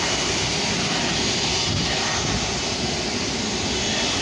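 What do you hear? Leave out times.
Boeing 737 MAX 8's CFM LEAP-1B turbofans at takeoff power: a steady rushing jet noise with deep rumble as the aircraft rolls, lifts off and climbs away.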